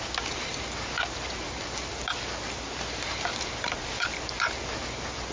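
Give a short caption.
Campfire crackling faintly.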